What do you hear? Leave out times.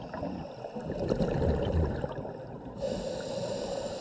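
Scuba regulator breathing underwater.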